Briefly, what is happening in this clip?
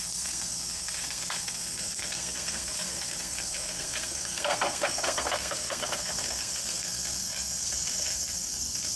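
Many plastic balls rolling and rattling down a wooden HABA wavy marble slope and tumbling into a clear plastic toy car, over a steady high hiss.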